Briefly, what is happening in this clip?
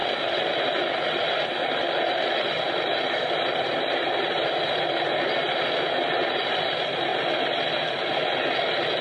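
BNSF coal train passing a grade crossing, heard through a webcam stream as an even, unchanging noise with no distinct clanks or horn.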